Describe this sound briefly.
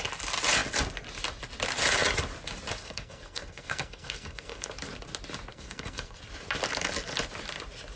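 A shipping package being torn open by hand: its wrapping crinkles and rips in irregular bursts.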